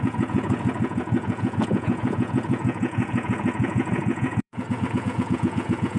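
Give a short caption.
Motorized outrigger boat's engine running steadily with an even, rapid chugging beat, the boat under way while trolling.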